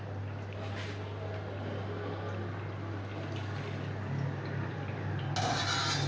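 Hot oil sizzling in a karahi around a frying chicken kachori, over a steady low hum. Near the end a wire skimmer goes into the oil and the sizzle briefly gets louder and sharper.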